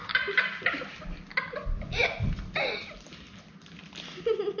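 Children giggling and making short voice sounds while wet, sticky slime is squeezed and pulled apart in their hands, with a held laughing voice starting near the end.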